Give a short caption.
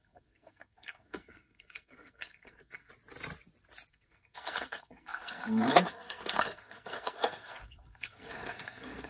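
Close-up mouth sounds of a person chewing a bite of pan-crisped burrito: scattered small crunches and wet clicks of the tortilla and filling.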